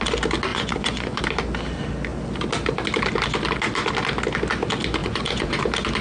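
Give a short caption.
Fast, continuous typing on an HHKB Pro 3 fitted with Cerakey ceramic keycaps, running on its Topre-style domes and coil springs: a steady stream of key clacks.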